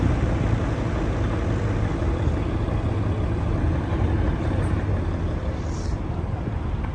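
Road traffic on a wet city street: cars and trucks passing in a steady hiss and rumble, with wind on the microphone.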